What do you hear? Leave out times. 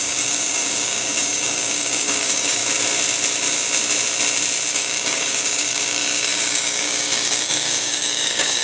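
TIG welding arc burning steadily with a dense buzzing hiss while a gas cap is welded.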